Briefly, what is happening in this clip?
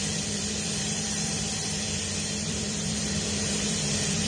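Compressed-air spray gun hissing as it sprays a car door, over a steady low hum in the paint booth.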